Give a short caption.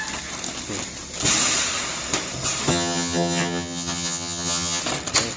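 Plastic packaging film of a sealed diaper bag crinkling and rustling in irregular bursts as it is handled.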